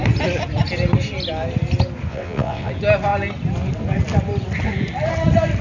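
Untranscribed voices calling out across an amateur football pitch, in short scattered bursts, with a few sharp dull thumps in between.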